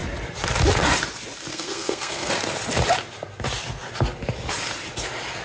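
A large diamond painting canvas and its plastic cover film being lifted and turned over by hand: soft rustling and crinkling, with the loudest crinkle about half a second in.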